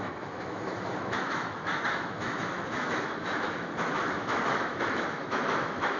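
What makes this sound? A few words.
train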